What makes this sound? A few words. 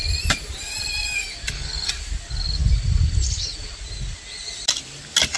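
digging tool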